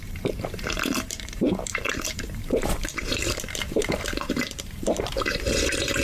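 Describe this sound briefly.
A person gulping a cold drink from a glass pitcher: repeated swallows and liquid sloshing and gurgling in the glass.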